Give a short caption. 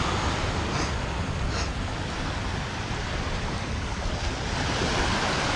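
Small surf breaking and washing up the shore in a steady hiss, with wind rumbling on the microphone.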